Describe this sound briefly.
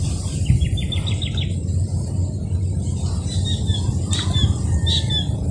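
Small birds chirping.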